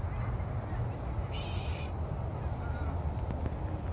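Steady low outdoor rumble, with one short high bird call about one and a half seconds in.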